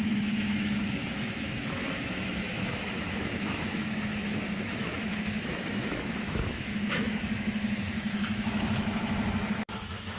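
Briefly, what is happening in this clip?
Metal clanks and knocks from a shipping container's rear door latches and locking bars being worked and the doors swung open.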